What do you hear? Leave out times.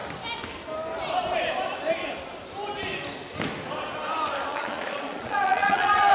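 A futsal ball being kicked and bouncing on the wooden floor of a sports hall, with short knocks among shouts and calls from players and spectators.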